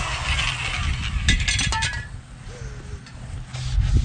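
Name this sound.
paper towel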